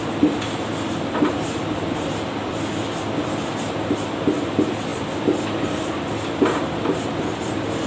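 Marker writing on a whiteboard: irregular short strokes and taps as letters are written one after another.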